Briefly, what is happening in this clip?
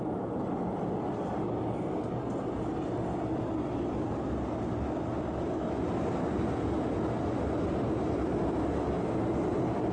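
MTR M-Train electric metro train running through an underground station without stopping, a steady loud rumble of wheels and running gear heard through the platform screen doors.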